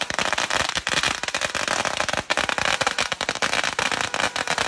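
A long string of firecrackers going off: a continuous, rapid rattle of sharp bangs, many each second.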